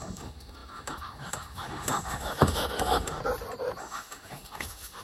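A dog panting close by, with a few sharp clicks from the wire fence panel being handled.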